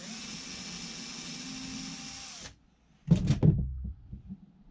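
Cordless drill spinning up and drilling into a plywood panel for about two and a half seconds, then stopping abruptly. Two knocks follow soon after, as the drill is set down on the wooden floor.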